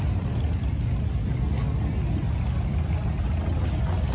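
Motorcycle engine idling with a steady, loud low rumble.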